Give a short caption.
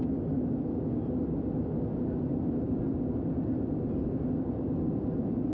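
Steady in-flight cabin drone of an Airbus A320-214 heard from a window seat: engine and airflow noise with a constant low hum, unchanging throughout.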